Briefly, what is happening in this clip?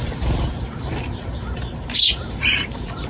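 Sparrow chirping.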